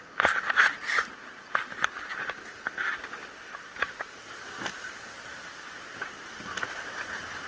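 Walking through a city street with a body-worn camera: irregular clicks and short bursts of handling noise close to the microphone over a steady street hiss. The clicks are thickest in the first second or two, then thin out.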